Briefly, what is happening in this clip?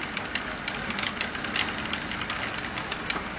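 Model train running on the layout.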